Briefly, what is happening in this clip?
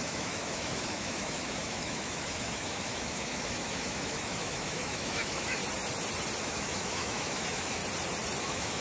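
Floodwater rushing over a low concrete causeway: a steady, loud rush of water.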